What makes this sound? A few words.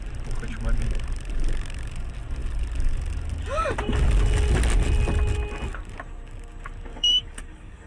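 siren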